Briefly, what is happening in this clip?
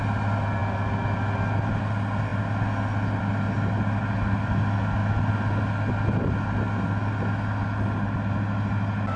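Tractor engine running steadily with an even hum.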